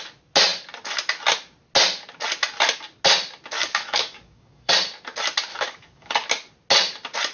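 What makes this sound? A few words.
rifle bolt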